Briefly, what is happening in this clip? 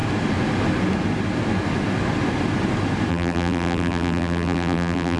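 Steady low drone of a car driving at highway speed: engine, tyre and road noise.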